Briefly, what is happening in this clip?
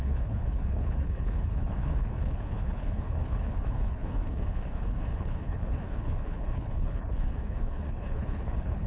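Steady low rumble inside a car driving slowly on a snow-covered road, with engine and tyre noise.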